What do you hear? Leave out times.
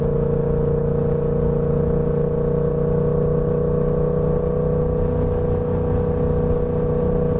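Yamaha R7's parallel-twin engine through a TOCE full-system exhaust, running under way at a nearly constant engine speed.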